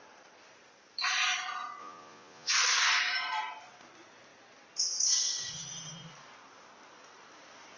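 Ice hockey play in an arena: three short noisy bursts, each about a second long and a second or so apart, over a quiet rink background.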